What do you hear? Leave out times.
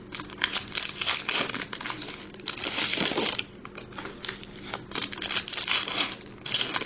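Foil trading-card packs crinkling and tearing as they are opened, in irregular bursts throughout, over a faint steady low hum.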